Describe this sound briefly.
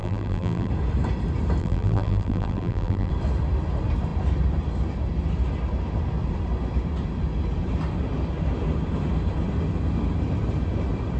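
Freight cars of a long mixed freight train rolling past a grade crossing: a steady low rumble of steel wheels on the rails.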